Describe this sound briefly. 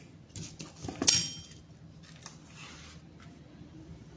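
Bananas being peeled and broken into pieces by hand: soft tearing and rustling in several short bouts.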